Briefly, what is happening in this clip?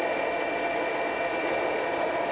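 Mori Seiki MV-1003B vertical machining center running: a steady mechanical hum and whine of several constant tones over a hiss.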